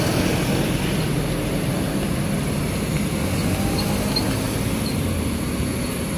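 Scania K310 coach's diesel engine running steadily as the bus drives slowly past.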